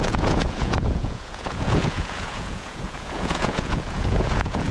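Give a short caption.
Strong typhoon wind buffeting the microphone.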